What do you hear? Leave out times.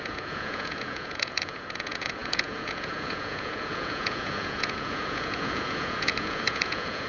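Steady road, wind and engine noise of a moving vehicle heard from on board.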